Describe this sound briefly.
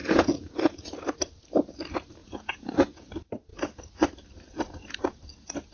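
A person chewing crunchy food close to the microphone: a quick, steady run of crisp crunches and bites, louder in a few bursts as fresh mouthfuls are bitten.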